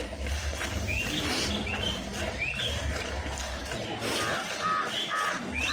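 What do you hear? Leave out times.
Birds calling, short rising chirps repeating.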